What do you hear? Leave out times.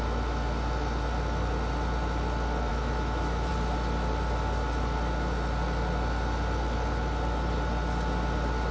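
A steady machine hum with a deep low drone and a couple of thin, steady whining tones, unchanging throughout.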